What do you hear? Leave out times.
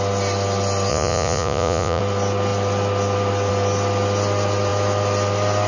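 Handheld electric chainsaw-chain sharpener running.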